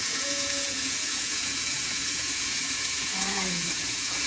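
Steady sizzling hiss of food cooking in a pan, with faint voices in the background.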